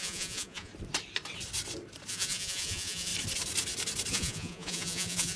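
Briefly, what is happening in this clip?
Hand sanding a bare wooden walking stick with sandpaper: a steady scratchy rubbing, broken by short pauses between passes.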